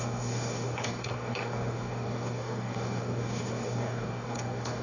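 Small clicks and ticks of a screwdriver working the captive screws on a motherboard's M.2 SSD heatsink cover, a cluster about a second in and a few more later, over a steady low hum.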